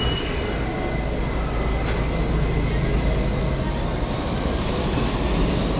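R68 New York City subway train pulling out of an underground station, a steady low rumble that grows slowly louder as it picks up speed.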